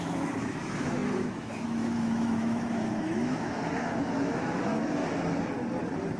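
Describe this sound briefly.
Sprintcar V8 engines running hard around the dirt oval, their pitch rising and falling repeatedly as the cars circle.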